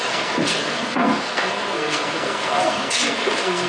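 A single hard knock about a second in, the loudest sound, and a lighter, sharper click just after three seconds, over a low murmur of voices.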